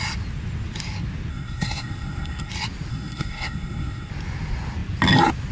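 Kitchen knife chopping fresh dill on a wooden cutting board: soft, faint cuts about once a second, then a louder run of quicker chops near the end.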